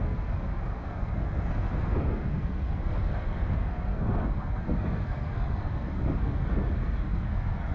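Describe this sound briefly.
Steady outdoor noise: wind on the microphone over a low hum of vehicles or traffic, with faint indistinct voices at times.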